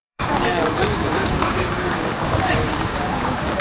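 Background chatter of several voices, starting about a third of a second in, with a few faint sharp clicks.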